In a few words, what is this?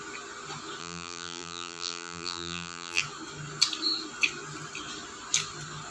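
bird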